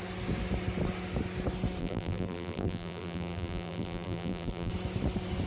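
Air-conditioner evaporator blower fan motor running with a steady hum, under irregular low knocks and rubs a few times a second, the loudest one near the end.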